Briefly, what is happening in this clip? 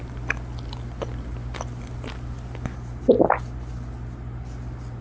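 Paper cutouts being handled on a table: faint scattered taps and rustles.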